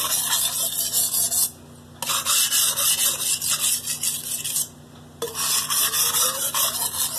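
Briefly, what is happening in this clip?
Mercer nakiri's X30Cr13 stainless blade scrubbed back and forth on a wet 320-grit Shapton Pro whetstone in quick strokes.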